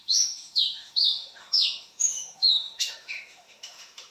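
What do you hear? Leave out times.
Brown-throated sunbird (wiceh, kolibri kelapa) calling.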